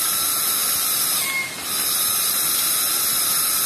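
An unidentified animal calling from the rainforest: a steady hissing buzz with a pitched tone running through it. It dips once, about one and a half seconds in, with a short high whistle, then resumes.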